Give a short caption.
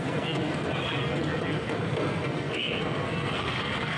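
Busy street traffic noise with repeated short vehicle horn toots.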